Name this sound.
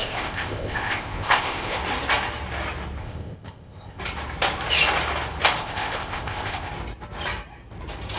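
rustling object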